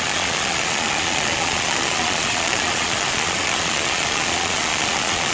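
Water rushing and falling over a small dam on a waterfall stream, a steady unbroken rush.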